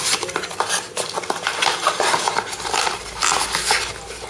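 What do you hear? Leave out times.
Small cardboard boxes and a paper insert being handled and pulled out of a cardboard packaging box: irregular rustling, scraping and light taps.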